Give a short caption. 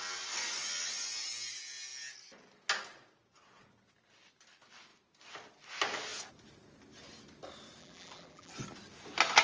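Cordless angle grinder cutting through rusty sheet steel at a car's lower hinge pillar in several bursts.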